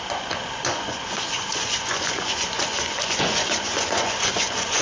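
Light clicks and rustling from gloved hands handling the mass airflow sensor and its plastic wiring connector on the intake, with one sharper click about a second in.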